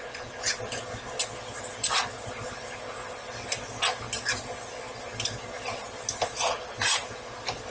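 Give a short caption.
Metal cooking utensils clicking and scraping against a nonstick frying pan as sausage is cut into small pieces in it: irregular clicks and scrapes.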